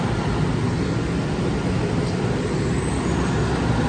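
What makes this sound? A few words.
fire engine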